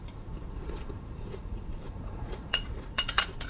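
Metal spoon clinking against a small glass bowl: a few faint taps, then one sharp ringing clink about two and a half seconds in, followed half a second later by a quick run of three or four clinks as the spoon scoops.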